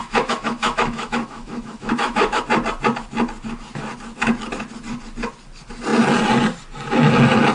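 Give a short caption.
Wooden stylus scratching the black coating off a scratch-art card in many quick, short strokes.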